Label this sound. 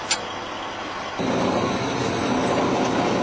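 vehicle engine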